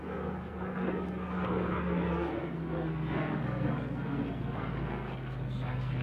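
Hawker Hurricane's Rolls-Royce Merlin V12 engine and propeller running at display power as the fighter flies aerobatics overhead. The engine note drops in pitch twice, about two and a half and three and a half seconds in.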